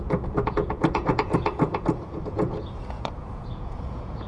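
Stock metal footpeg rattling and clicking against its mount as it is worked loose by hand: a quick run of ringing metallic clicks for about two and a half seconds, then a few single clicks.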